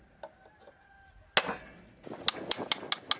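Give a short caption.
A chisel being struck to cut a thin wooden knife-handle scale.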